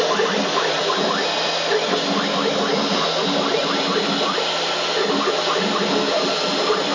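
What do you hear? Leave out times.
CNC router spindle running steadily while its cutter mills a pocket in a green foam block.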